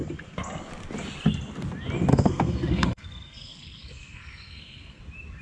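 Knocking and clattering of fishing gear being handled in a kayak, with a few short rising squeaks. It stops suddenly about halfway, leaving quiet river air with small birds chirping.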